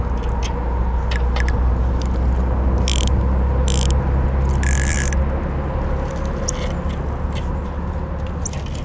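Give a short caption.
Spinning reel being cranked on a slow retrieve, its gears whirring steadily, with sharp clicks now and then.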